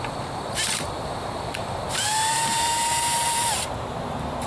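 Inline cordless screwdriver motor running steadily for about a second and a half, backing out a screw that holds an old boat navigation light. A brief noise comes about a second in.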